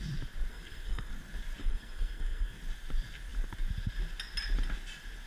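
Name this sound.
footsteps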